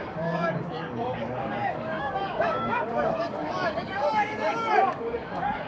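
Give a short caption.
Several voices calling out and talking over one another, none clear enough to make out words: touch football players and people at the ground.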